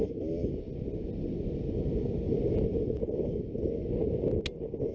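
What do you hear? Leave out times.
2018 Beta XTrainer two-stroke dirt bike engine running under load on a trail, its pitch rising and falling several times as the throttle is opened and closed.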